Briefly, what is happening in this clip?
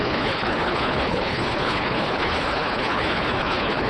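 Steady rush of airflow over the onboard camera of a large-scale model aircraft in flight, swelling and easing a little as it banks, with a faint steady whine underneath.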